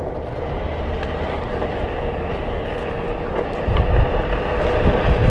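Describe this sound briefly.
Onewheel electric board ridden over asphalt.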